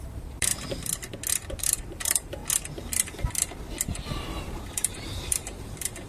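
A ratcheting screwdriver clicking in an even rhythm, about two or three clicks a second, while it tightens a front derailleur's clamp bolt. There is a short pause just after the middle, then a few more clicks.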